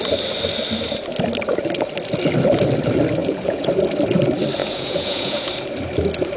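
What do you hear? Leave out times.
Scuba regulator breathing recorded underwater.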